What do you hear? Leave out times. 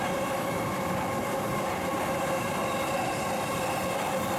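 JR East E233-series electric train on the Chuo Rapid Line passing through the station without stopping.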